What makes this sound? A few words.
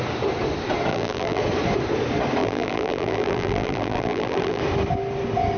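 train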